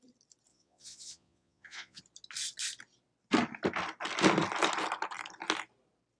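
Perm end paper rustling and crinkling as it is folded over a strand's ends and rolled onto a perm rod: a few short rustles, then a louder, denser stretch of crinkling lasting about two seconds near the end.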